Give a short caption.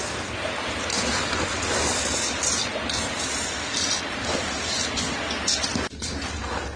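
Coffee beans being stirred and scraped with a metal utensil in an aluminium pot as they roast, a rattling, scraping noise with many sharp clicks.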